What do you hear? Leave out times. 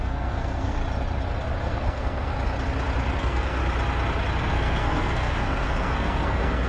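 Truck engine running steadily, a low rumble under a wide, even noise.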